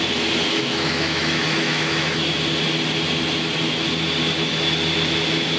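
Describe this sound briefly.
The piston engines and propellers of a light twin-engine aircraft, heard from inside the cockpit, run at steady high power in the climb-out of a go-around. They make a continuous drone with a steady high whine over it.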